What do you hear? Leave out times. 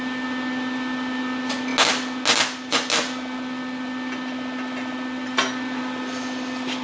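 Lincoln 180 MIG welder running flux-core wire, striking short crackling arcs on steel rod in three brief goes.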